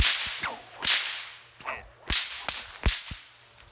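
A bullwhip cracking about five times in quick succession over three seconds as it cuts apart a goldenrod stalk held up in the air. The first and last cracks are the loudest.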